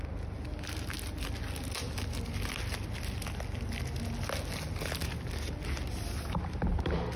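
Bubble-lined plastic mailer bag crinkling as hands handle and pull it open, with scattered sharp crackles, the loudest near the end.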